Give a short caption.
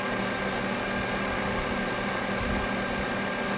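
Radio-controlled model boat's electric motor and drive running steadily, heard from a camera on the boat's deck: a constant mechanical whine made of several steady tones, with no change in throttle.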